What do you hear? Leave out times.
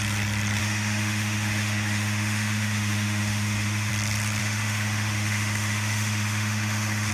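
Antique farm tractor engine idling steadily, a deep even hum that holds the same pitch and loudness throughout.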